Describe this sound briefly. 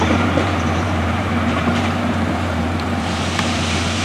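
Steam-hauled passenger coaches of the SL Paleo Express rolling past on the rails with a steady low rumble that eases slightly as the last coach goes by.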